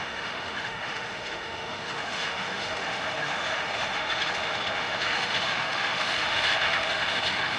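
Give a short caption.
Case IH Puma 210 tractor's six-cylinder diesel engine working under load, with the rattle of the Kuhn seed drill it is pulling. The sound grows steadily louder as the tractor approaches.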